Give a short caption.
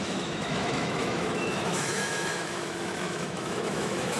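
Freight cars rolling slowly past on jointed track, wheels clattering, with steel wheel flanges squealing against the rail.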